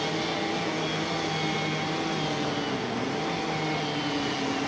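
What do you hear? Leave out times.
Tracked Cat excavator with a grapple felling head running continuously, its engine and hydraulics giving a steady whine under an engine note that rises and falls.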